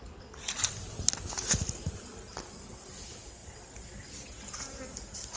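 Honey bees buzzing at an opened wooden hive box, with sharp knocks and scrapes of the wooden frames being worked loose and lifted out, loudest about a half to two and a half seconds in and again near the end.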